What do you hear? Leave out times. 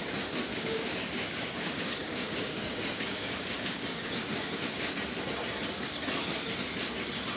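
A freight train's covered hopper cars rolling past: a steady, unbroken noise of steel wheels running over the rails.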